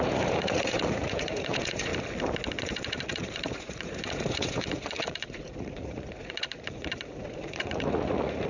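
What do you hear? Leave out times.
Fuji Thrill LTX mountain bike rolling fast down a dirt singletrack: tyre and wind noise swelling and fading, broken by clusters of clicking and rattling from the bike over rough ground.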